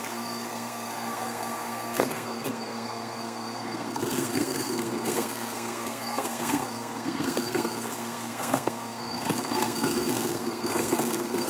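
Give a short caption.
Vacuum cleaner running steadily with a high whine, its hose and crevice tool sucking dust and debris out of a clear plastic dust bin. The debris crackles and rattles irregularly as it is drawn up the hose, louder in spells.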